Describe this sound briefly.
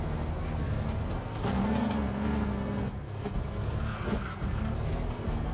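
Heavy diesel truck engine heard from inside the cab as the truck is driven, its revs rising and dropping several times with brief breaks in the engine note.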